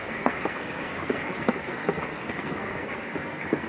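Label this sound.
rain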